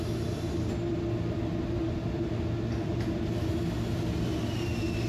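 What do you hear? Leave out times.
Tire-mounting work on a motorcycle tire in a shop.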